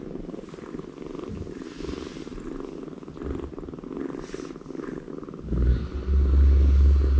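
Kittens purring steadily. A loud low rumble joins about five and a half seconds in and covers the last two seconds.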